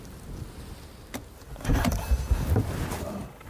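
Car door being handled on a 2008 Porsche Cayman S: a click about one and a half seconds in, a louder thump about two seconds in, then a few softer knocks.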